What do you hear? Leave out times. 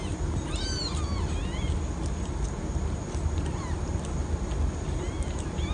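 Newborn kittens mewing.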